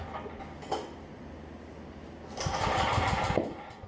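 A 9 hp Briggs & Stratton Vanguard generator engine being recoil pull-started. One pull ends as the sound opens, a short click comes about half a second in, and a second pull about two and a half seconds in turns the engine over for about a second with rapid low pulses, but it does not start.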